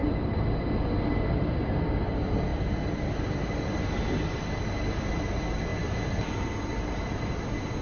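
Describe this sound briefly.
Shramjeevi Express passenger train running on the track, a loud steady rumble of its wheels on the rails.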